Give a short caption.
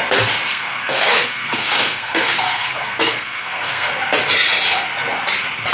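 Metal spoon scraping cooked rice off a metal tray into an aluminium pot.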